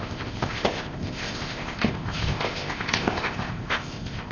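Clothing rustle with scattered clicks and crackles close to the microphone, as people get up from their seats and one leans in to handle the camera.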